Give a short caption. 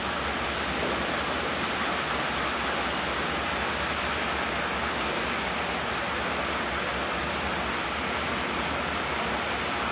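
Steady engine rumble and rushing noise of high-speed catamaran ferries in the harbour, with a low hum and no breaks.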